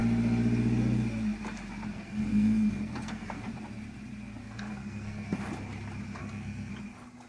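First-generation Toyota 4Runner engine revving hard for about two seconds as the truck crawls up a rock ledge, with a second short rev about two seconds in, then running lower with a few knocks from the tyres and chassis on the rocks. The engine sound drops away near the end.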